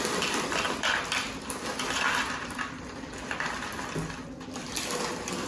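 Plastic snack bag crinkling and small hard pretzels rattling and clicking as they are poured from the bag into a plastic measuring cup; near the end the cupful is tipped into a glass bowl.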